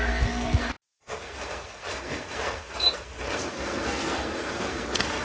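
A Flying pig portable HEPA air purifier running with a steady fan hum while its control panel is handled, with two soft knocks just under half a second in. The sound cuts out abruptly about half a second in and returns as a steady hiss of air with a low rumble and a few faint handling clicks.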